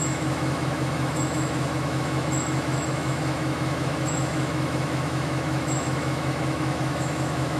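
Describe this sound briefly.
Horizontal metal-cutting band saw running: a steady machine hum with a fast, even low flutter.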